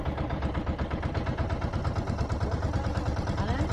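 Bangka (outrigger boat) engine running steadily while underway, with a fast, even pulsing beat.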